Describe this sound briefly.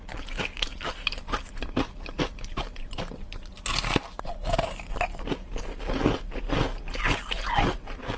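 Frozen ice bars coated in matcha green tea powder being bitten and chewed, a rapid, continuous run of sharp crunches. A steady low hum sits underneath.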